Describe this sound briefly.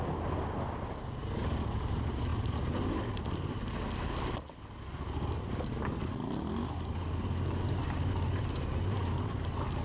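Yamaha Ténéré 700's parallel-twin engine running as the bike rides a rough dirt track.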